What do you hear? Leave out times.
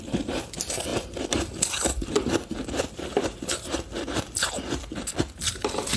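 Close-up chewing and crunching of crunchy purple crushed ice, a dense run of crackling crunches.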